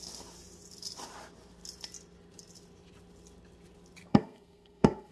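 Soft rustling of dry breadcrumbs as cutlets are coated and pressed by hand, then, a little past halfway, three sharp knocks of kitchenware about two-thirds of a second apart, the loudest sounds.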